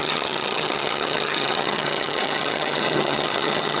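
Steady running noise of a Venetian vaporetto (water bus) under way: its engine and the rush of water and air past the boat, even throughout.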